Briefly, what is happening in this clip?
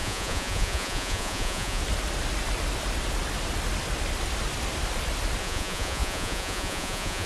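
Whitewater of a mountain river rushing over boulders below a waterfall: a steady, unbroken rush of water with a deep low rumble underneath.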